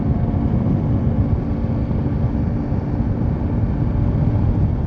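KTM 890 Adventure R's parallel-twin engine running steadily as the motorcycle cruises, under a constant rush of wind and road noise.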